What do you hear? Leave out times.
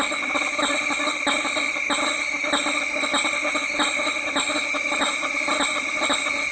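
Male hammer-headed fruit bats giving honking display calls.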